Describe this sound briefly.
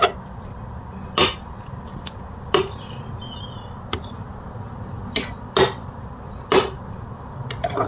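A metal knife clinking against a glass baking dish as it swirls through soft ice cream mixture: about a dozen sharp clinks at irregular intervals.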